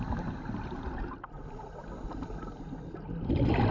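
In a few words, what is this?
scuba regulator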